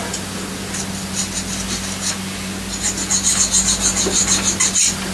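Needle file rasping on a small metal cross in short, light strokes, smoothing a freshly soldered joint. The strokes are faint at first, then come quickly at about five a second from about three seconds in, ending with one louder stroke.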